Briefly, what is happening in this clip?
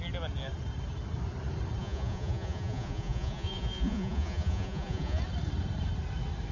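Steady low rumble of slow, jammed street traffic and the riding two-wheeler's engine, crawling through standing water.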